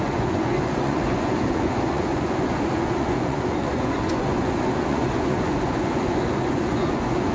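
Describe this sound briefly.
Steady cabin noise of an Airbus A320-232 in flight, heard from a window seat beside the wing: the IAE V2500 turbofan running and air rushing past the fuselage.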